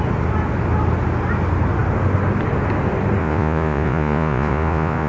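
Steady low rumble of outdoor city ambience, like distant traffic, with no distinct events.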